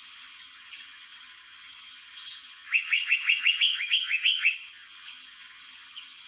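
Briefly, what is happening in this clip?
Forest ambience.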